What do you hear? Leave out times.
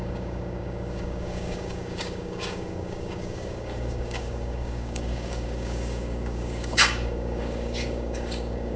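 A steady low mechanical hum runs under scattered knocks, clicks and scrapes of hand tools being handled and worked against the fiberglass hatch coaming.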